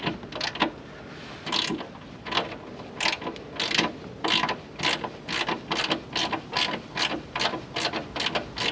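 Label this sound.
ratchet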